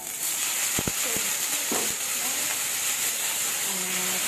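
Soy-marinated pork pieces hitting hot oil in a frying pan of sautéed garlic and onion, setting off a loud sizzle that starts sharply just after the start and holds steady as the meat sears. A few light knocks sound over it about a second and two seconds in.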